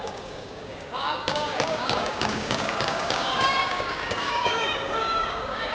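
Voices calling out and chattering in a large sports hall, with scattered sharp knocks and claps, starting about half a second in.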